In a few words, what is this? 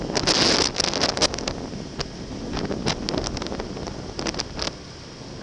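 wind noise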